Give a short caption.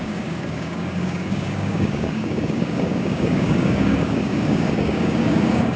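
KSRTC Sarige bus running, with engine drone and road rumble heard from inside the passenger cabin.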